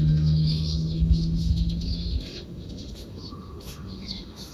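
Small birds chirping in quick, high calls throughout. A low steady hum is heard under them at first and stops a little over two seconds in.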